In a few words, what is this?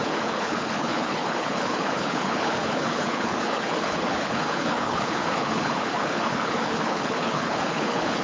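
waterfall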